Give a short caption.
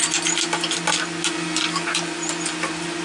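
Scattered metallic clinks and clatter of tools and bolts on an aluminium-extrusion frame during assembly.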